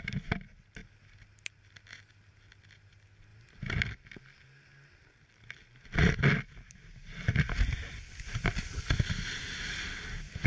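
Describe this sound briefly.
Sled sliding over deep snow behind a snowmobile: a steady rushing hiss of snow and wind with frequent knocks and jolts.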